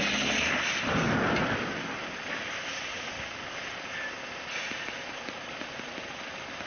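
A loaded semi-trailer tipping over onto its side in snow: a loud crash and scrape lasting about two seconds, followed by steady engine noise and hiss.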